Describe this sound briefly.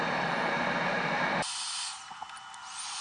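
Handheld heat gun switched on with a click, its fan spinning up into a steady high whine with a rush of blown air, aimed at a drone's soldered battery connector.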